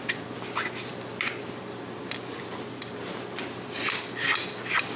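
Round wooden treat puzzle being handled: light wooden clicks, taps and scrapes as its sliding discs are pushed along their slots and treats are put into the wells, about a dozen irregular taps with a small cluster near the end.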